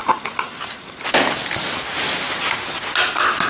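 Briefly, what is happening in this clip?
Irregular clicks, taps and scrapes of hard plastic parts of an analog multimeter being handled and taken apart with a small screwdriver: the case, circuit board and clear meter cover knocking and rubbing.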